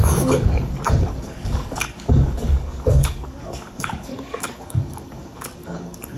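A person biting and chewing a steamed momo dumpling close to the microphone: soft mouth sounds with irregular sharp clicks, busiest in the first three seconds and thinning out after.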